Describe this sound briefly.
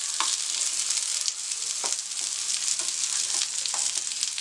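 Thickly cut onion pieces sizzling in hot oil in a pan, a steady high hiss, with a spatula stirring them and clicking against the pan now and then.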